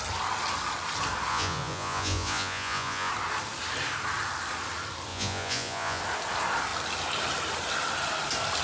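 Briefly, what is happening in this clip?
Handheld shower head spraying water over a dog's fur in a bathtub, a steady hiss. A few knocks and thumps sound against the tub now and then.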